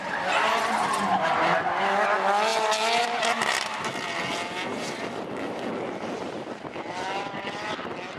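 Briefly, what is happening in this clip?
Two drift cars sliding through a corner in tandem. Their engines rev up and down with the throttle over the hiss and screech of spinning, smoking tyres.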